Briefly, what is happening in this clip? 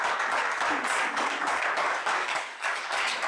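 Congregation applauding.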